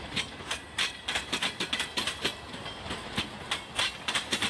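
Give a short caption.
Freight train of tank cars rolling past close by: a constant run of sharp clicks as the wheels pass over the rail joints and crossing, over a steady rolling rumble.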